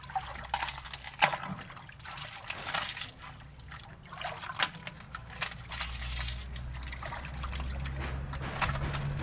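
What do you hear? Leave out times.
Water sloshing and splashing as hands stir and scrub through a shallow pool of foamy water with chopped plant stems floating in it, with irregular small splashes and drips.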